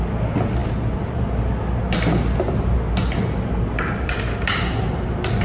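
Torque wrench on the bolts of a plastic air-operated double-diaphragm pump's air chambers: irregular ratchet clicks, sparse at first and more frequent from about halfway, the loudest about four and a half seconds in. Each bolt is being rechecked at torque so the air chamber won't leak.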